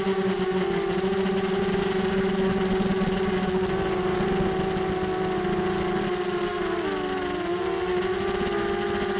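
Diatone Blade 250 quadcopter's motors and propellers, heard loud and close from the camera mounted on the drone: a steady buzzing whine with a thin high tone above it. About seven seconds in, the pitch wobbles and dips briefly before steadying.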